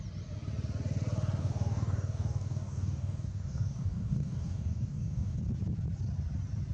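A motor engine running nearby, a steady low rumble with a fast even pulse that grows a little louder about a second in.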